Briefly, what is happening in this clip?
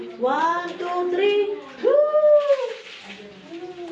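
A small child's high-pitched, drawn-out wordless calls and whines in a small tiled bathroom.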